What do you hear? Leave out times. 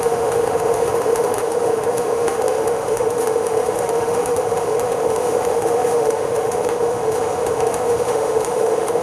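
Stick-welding arc from a 3/32-inch E7018 low-hydrogen electrode at 90 amps, burning steadily as a bead is laid: an even crackling hiss over a constant hum, with a few sharper ticks.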